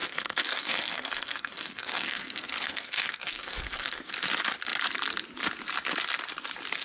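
Thin clear plastic bag crinkling and crackling in the hands as a new hydraulic pilot filter is worked out of it: a continuous rustle made of many short, sharp crackles.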